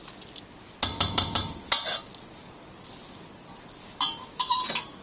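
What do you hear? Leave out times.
A metal spoon scrapes and taps against the inside of a large stainless steel pot while folding cooked sushi rice with its vinegar syrup. The strokes are short and irregular.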